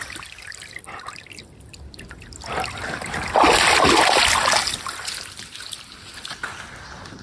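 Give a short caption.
A dog wading through shallow lake water, splashing and sloshing in a few bursts with quiet gaps between them.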